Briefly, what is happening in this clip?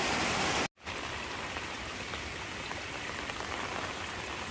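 Muddy storm runoff rushing and splashing down a rocky, eroding hillside gully in a steady, loud rush: heavy-rain water carrying soil off the slope, a warning sign of landslide.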